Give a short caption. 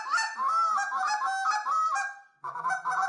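A freshly assembled reed waterfowl call, with its reed, wedge and tone board just set, blown in rapid short notes that break in pitch.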